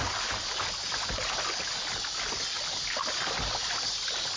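River water rushing and rippling past a plastic kayak's hull as it runs through a riffle, a steady hiss with irregular low knocks and slaps of water against the hull.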